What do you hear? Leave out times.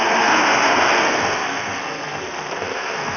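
Small sea wave washing up the beach.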